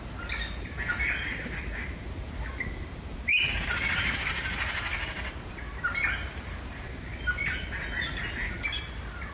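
Birds calling: short high chirps and sweeps, with two longer harsh, rattling calls, the first starting sharply about three seconds in and the second near the end.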